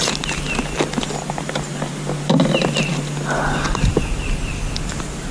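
Plastic tackle box and a bag of soft-plastic crappie baits being handled: light clicks and crinkling, with one sharp knock just under two and a half seconds in, over a faint steady hum.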